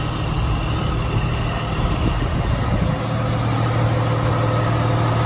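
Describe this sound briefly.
Heavy dump truck's diesel engine running at a raised speed.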